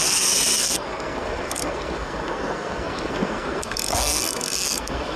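Spinning reel's drag screaming as a big trout strips line against it, in two runs: one for about the first second and another about four seconds in. A river flows steadily underneath.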